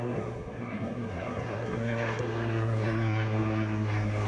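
De Havilland Canada Dash 8-400 turboprop airliner climbing out after takeoff, its twin propellers giving a steady low drone that grows louder about halfway through.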